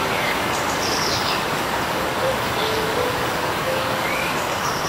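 Steady outdoor background noise with scattered bird calls: several short low flat notes and, twice, a quick high trill of about five notes.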